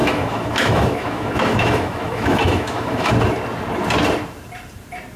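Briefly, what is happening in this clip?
Bosch Serie 8 front-loading washing machine in the wash phase.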